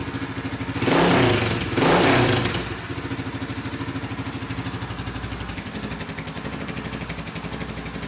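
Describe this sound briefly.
Rusi Classic 250 motorcycle engine idling through its aftermarket exhaust with a newly fitted silencer (dB killer), blipped with the throttle several times in short revs that fall back to idle. This is the exhaust note with the silencer in, fitted to make the bike quieter.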